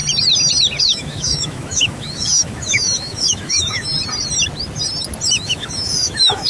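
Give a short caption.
Common babbler nestlings begging to be fed: a dense, continuous run of high-pitched, rapid chirps that swells in louder clusters.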